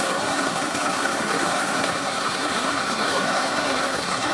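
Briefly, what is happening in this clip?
Clicks and rattles of a lathe tool being set in the toolpost.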